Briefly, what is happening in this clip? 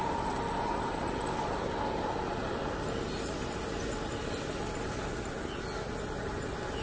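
Steady wind rush on the microphone and tyre noise from a bicycle riding along an asphalt path, with insects trilling faintly and high.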